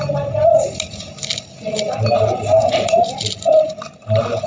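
Brittle pink flakes crunching and crackling as a hand squeezes and crumbles them over a glass bowl, with a few sharp clicks as fragments land on the glass. A steady hum runs underneath.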